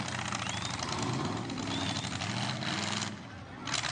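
Demolition derby pickup truck engine running loudly, its pitch rising and falling a little. The higher noise above the engine briefly drops away about three and a half seconds in.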